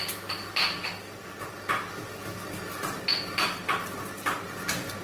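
Hands working a minced-beef kebab mixture in a steel plate, with a dozen or so light metallic clinks and taps against the plate, some with a brief ring, over a steady low hum.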